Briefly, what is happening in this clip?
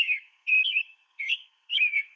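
American robin singing.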